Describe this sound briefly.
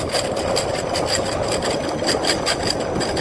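Large horizontal log band saw running and cutting through a big log.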